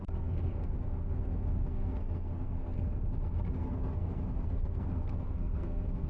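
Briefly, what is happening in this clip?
Speedboat engine running at speed, heard from on board with wind and water noise.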